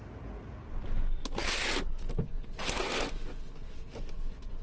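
Blackout curtain being pulled across a camper van window, sliding along its track in two swishes about a second apart.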